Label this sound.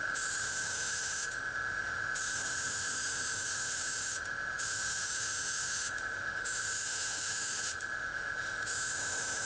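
airbrush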